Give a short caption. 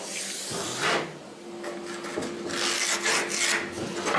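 Chipboard floor sheets being handled, slid and dragged over the timber floor and trestles: a run of irregular scrapes and rubs.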